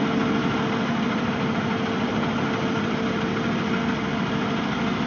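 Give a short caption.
Steady street traffic noise: motor vehicles running and passing on the road.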